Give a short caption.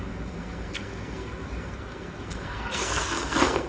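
Noodles slurped off chopsticks.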